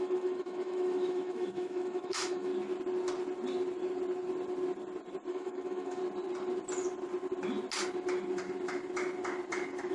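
A light switch clicked twice, about five and a half seconds apart, turning the LED bulb on and then off again, over a steady low hum.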